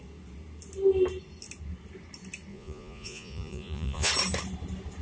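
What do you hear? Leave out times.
Metal hand tools clinking and being handled on a wooden workbench.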